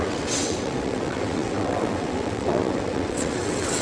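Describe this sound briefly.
Steady mechanical hum of a workshop's room ventilation.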